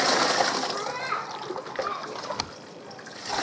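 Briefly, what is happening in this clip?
Milky liquid pouring and splashing, first through a sieve into a plastic bucket.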